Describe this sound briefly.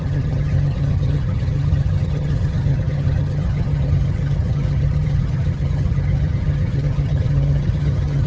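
Douglas C-53D Skytrooper's Pratt & Whitney R-1830 radial engines running at a steady idle after start-up, an even low rumble with no change in speed.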